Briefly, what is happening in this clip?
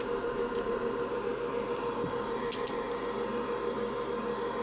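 Steady fan hum from a bench fume extractor.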